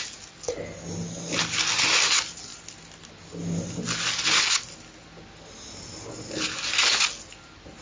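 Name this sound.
stick on canvas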